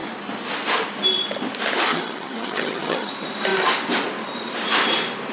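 Handheld vacuum cleaner's plastic dust container being handled and opened: a series of plastic clicks and knocks, with a few short high clinks.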